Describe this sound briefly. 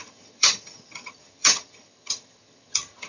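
Scattered sharp clicks and taps, some in quick clusters, from a metal CPU heatsink and screwdriver being handled and fitted on a server motherboard.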